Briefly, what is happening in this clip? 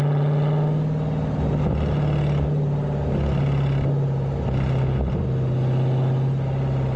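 Exhaust of a Dodge Challenger Scat Pack's 392 (6.4-litre) HEMI V8 with its resonators cut out, heard at the tailpipe while driving. It runs low and steady.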